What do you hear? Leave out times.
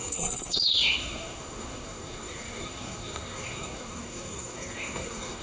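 European robin singing.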